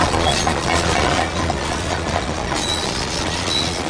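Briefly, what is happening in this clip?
Caterpillar D8 crawler dozer's diesel engine running under load, its steel tracks clanking and squealing high-pitched. It gets louder as it passes close.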